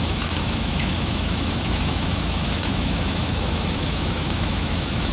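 Beef sirloin and mushrooms sizzling on a hot ridged grill plate: a steady hiss with a few faint pops.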